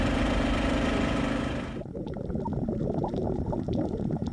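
A boat's engine runs with a steady hum. About two seconds in it breaks off and gives way to a quieter low rumble with scattered crackling clicks.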